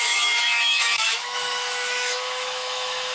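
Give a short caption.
Woodworking on a chair: a series of sharp knocks and short scraping strokes on wood.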